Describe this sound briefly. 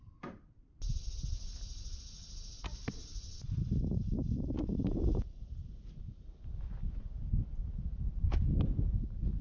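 Hand-made Osage orange longbow, drawing 61 pounds, being shot again and again.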